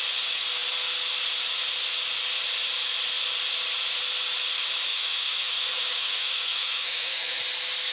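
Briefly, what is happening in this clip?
Angle grinder running at full speed with a steady whine, its disc grinding the broken steel part of a homemade screw jack. This cleans up the break and cuts a chamfer ready for welding.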